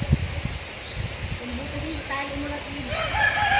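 A rooster crowing: one long, held call that begins a bit over one and a half seconds in. A high chirp repeats steadily about twice a second throughout.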